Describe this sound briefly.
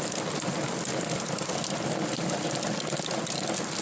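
Wood logs burning in a fireplace, crackling faintly: irregular sharp pops and snaps over a soft, steady rush of flame.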